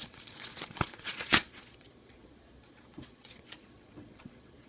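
Thin clear plastic bag crinkling and crackling as it is handled and opened, with the sharpest crackle about one and a half seconds in. After two seconds it gives way to a few faint rustles of a folded paper manual being opened out.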